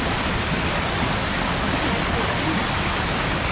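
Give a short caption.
A steady, even hiss of background noise that does not change, with no distinct sounds standing out.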